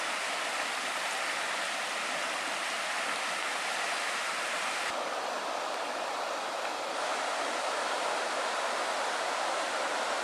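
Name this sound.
stream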